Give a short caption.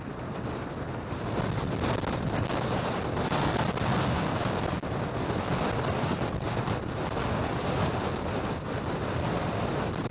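Wind rushing over the microphone of a camera riding along at speed, rising and easing in gusts, over the steady noise of road traffic.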